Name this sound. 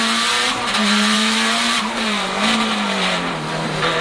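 car engine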